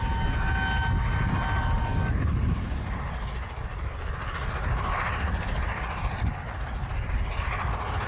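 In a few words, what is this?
steam locomotive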